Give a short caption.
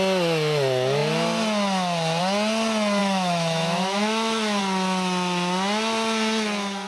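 Two-stroke Stihl chainsaw ripping lengthwise along logs to square them into beams, running hard throughout.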